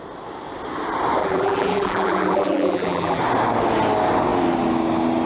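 Several Lamborghini supercars accelerating past one after another. Their engine notes swell in about a second in, rise and fall in pitch as the cars drive through, and ease off near the end.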